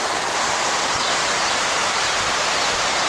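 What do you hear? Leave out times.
Steady outdoor background noise, an even hiss.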